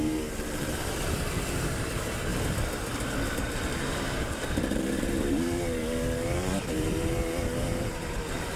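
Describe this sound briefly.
2018 KTM 300 TPI's fuel-injected two-stroke single-cylinder engine revving on and off the throttle as the dirt bike is ridden along a dirt track. Its pitch climbs and drops several times.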